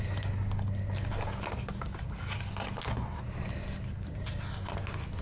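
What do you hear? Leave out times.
Pages of a sticker book being flipped: paper rustling, with short clicks as the sheets turn, over a faint low steady hum.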